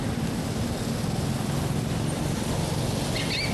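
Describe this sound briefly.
Steady low rumble of road traffic and vehicles in a parking area.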